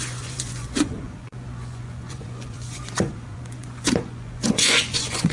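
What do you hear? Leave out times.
Slime being pressed and poked by hand: crackling, crunching and sticky popping in irregular bursts, with a few louder pops, over a faint steady low hum.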